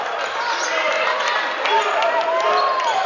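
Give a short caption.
Gymnasium basketball game sound: many voices of players and crowd shouting and talking, with a basketball dribbling on the court and short sharp clicks and squeaks throughout.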